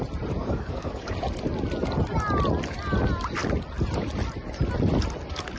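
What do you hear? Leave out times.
Sea water splashing and lapping right at the microphone, with wind buffeting it and sharper splashes now and then.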